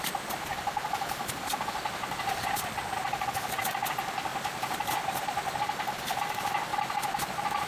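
Hand hoe chopping and scraping through loose, dry soil: a run of irregular sharp strikes, several a second, over a steady pulsing tone in the background.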